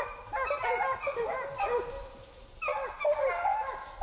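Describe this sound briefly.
A pack of hunting hounds baying in full cry while running a fox, many voices overlapping in a dense chorus.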